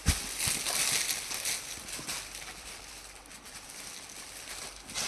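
Clear plastic packaging bags crinkling and rustling as folded suit pieces are pulled out and handled, with a soft knock about half a second in.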